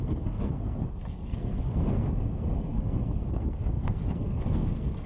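Wind buffeting the microphone of a helmet-mounted camera on a fast mountain-bike descent, with a few clicks and rattles from the bike on rough ground.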